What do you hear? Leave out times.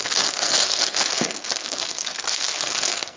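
Clear plastic shrink wrap being torn and peeled off a 4K Blu-ray disc case, crinkling and crackling in uneven bursts.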